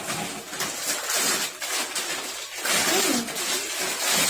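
Rustling and crinkling of gift wrap and toy packaging in several short bursts, with a brief low rising-and-falling hum from a voice about three seconds in.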